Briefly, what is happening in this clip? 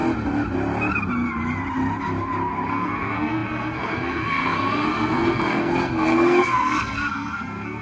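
Pickup truck doing a burnout.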